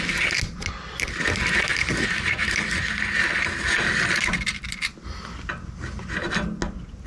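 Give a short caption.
Steel hand tools scraping and clinking on a truck's rear axle nut, with scattered sharp metal knocks, as a screwdriver driven with vice grips works the nut loose.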